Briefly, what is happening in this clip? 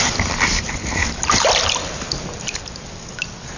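A bass splashing in the water in several short bursts of splashing and sloshing.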